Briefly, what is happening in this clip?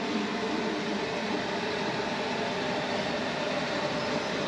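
MakerGear 3D printers running: a steady whir of fans, with the stepper motors whining up and down in pitch over and over as the print head moves back and forth.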